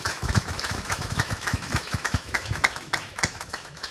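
Audience applauding: a dense run of hand claps that thins out toward the end.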